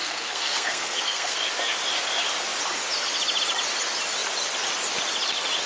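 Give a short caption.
Countryside ambience.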